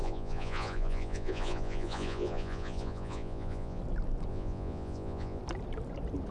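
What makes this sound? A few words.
water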